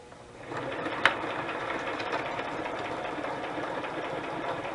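Electric sewing machine starting up under the foot pedal just under a second in and then running steadily, stitching around a paper tag pocket. A sharp click comes just after it starts.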